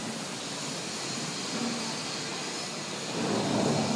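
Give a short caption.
Steady mechanical noise of a locomotive repair shed.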